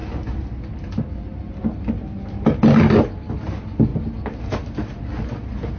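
Things being handled and moved by hand: scattered knocks and scrapes, with a louder scraping rustle about two and a half seconds in.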